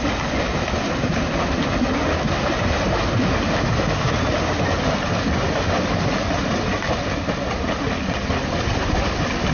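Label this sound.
swimming splashing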